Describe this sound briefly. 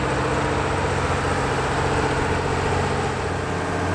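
Engine of vintage earthmoving machinery running steadily.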